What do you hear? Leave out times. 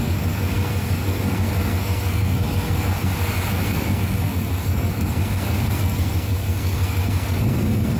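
Engine idling steadily, heard from inside the stationary vehicle, with heavy rain hissing outside.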